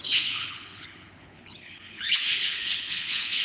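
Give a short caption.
Several hungry budgerigar nestlings calling in the nest box: their begging calls are chirps and squawks that come one after another, often overlapping, and never stop for long.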